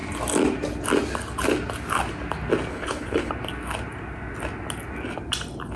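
A person biting into and chewing a piece of a One Chip Challenge tortilla chip: about six crunches, roughly two a second, the first loudest and the rest fading, stopping after about three and a half seconds.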